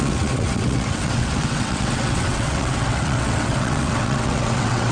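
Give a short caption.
Water tanker truck's diesel engine running steadily as it drives by spraying water onto a dirt road, with a loud hiss of spray and tyres. The sound is loudest as the truck passes close.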